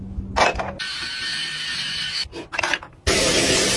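Small plastic clicks as a toothbrush is taken from a wall-mounted holder, with a short steady hiss between them. About three seconds in, water starts running from a bathroom faucet onto hands: a loud, steady splashing hiss.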